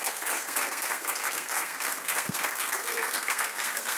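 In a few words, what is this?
audience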